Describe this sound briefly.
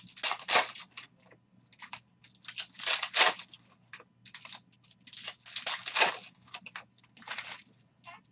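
Foil trading-card pack wrappers being torn open and crinkled, one pack after another.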